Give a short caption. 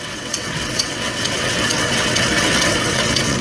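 Metal lathe running while cutting a 5/8-18 thread on a small turned part: a steady machine hum with several fixed whining tones.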